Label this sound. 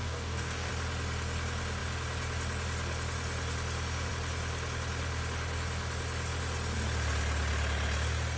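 tractor engine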